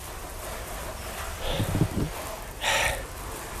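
Steady outdoor rustle with a low rumble, broken by a short noisy burst about three seconds in.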